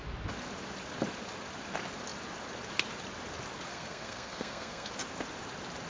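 Steady hiss of water with scattered drops ticking, in woods wet from a rain shower. About half a second in, the sound shifts and loses its low rumble.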